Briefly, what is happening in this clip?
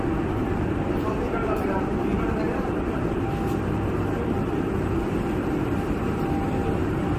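Loud, steady machinery drone in a hydroelectric plant's underground powerhouse.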